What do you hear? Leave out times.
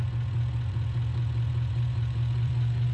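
BMW E39 540i's 4.4-litre V8, fitted with the older 4.0-litre V8 intake manifold and an open cone air filter, idling steadily.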